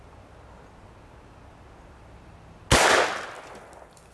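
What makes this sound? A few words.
rifle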